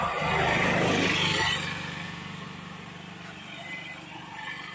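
A motor vehicle passing close by on the road, growing loud to a peak about a second in and fading by about two seconds, leaving a low engine hum.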